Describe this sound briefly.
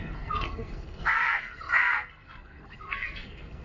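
Crows cawing a few times.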